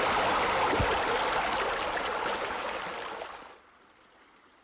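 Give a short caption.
Loud, steady rush of splashing water from pool water features: fountain jets, bubblers and a spa spillover.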